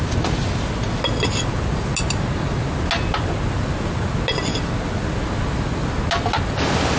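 Porcelain bowls and a spoon clinking at a dinner table: about eight light, ringing clinks, spaced irregularly and sometimes in quick pairs, over a low steady hum.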